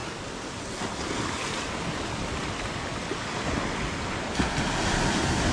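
Ocean surf washing up a beach: small waves breaking and foam running up over the sand, a steady wash that grows a little louder about two-thirds of the way through.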